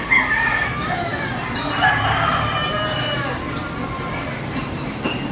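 A rooster crows once, a long wavering call of about three seconds, while small birds give short high chirps throughout.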